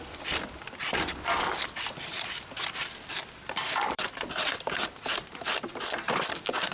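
Knife chopping long beans on a thick wooden chopping block: sharp, uneven knocks, about two a second.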